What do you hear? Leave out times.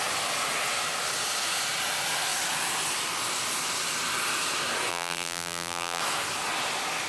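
Jet suit's small arm- and back-mounted jet turbines running as the pilot hovers: a loud, steady rushing jet noise with a thin high whine.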